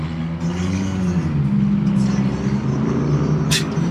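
A motor vehicle engine running close by, a steady low hum whose pitch drifts slightly up and down.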